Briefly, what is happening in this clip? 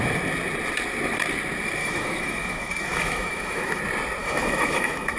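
Skateboard wheels rolling over rough concrete, with several sharp clacks of the board popping and landing.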